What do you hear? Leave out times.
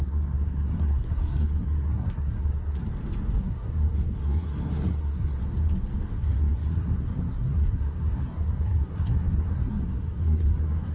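Car driving at highway speed, heard from inside the cabin: steady, low road and tyre noise with engine hum.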